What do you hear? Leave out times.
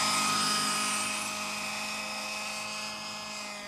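Radio-controlled model helicopter flying, a steady high whine of motor and rotor.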